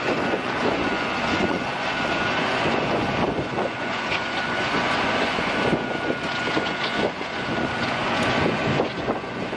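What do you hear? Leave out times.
Snowmobile engine running under way along a snowy trail, a loud steady whine that wavers slightly in pitch.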